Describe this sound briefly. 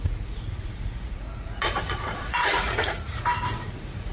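Steel dishes and utensils clinking and knocking together as they are washed by hand.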